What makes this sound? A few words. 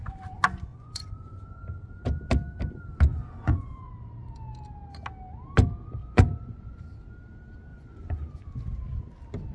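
siren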